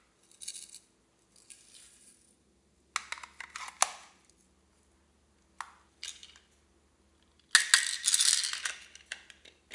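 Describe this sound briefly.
Small plastic containers being opened and handled, with plastic beads and sprinkles rattling and clinking as they pour into a glass bowl. The sound comes in separate short bursts of clicks and rattles.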